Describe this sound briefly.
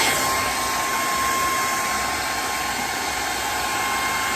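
Electric heat gun blowing steadily, a rushing air noise with a steady whine.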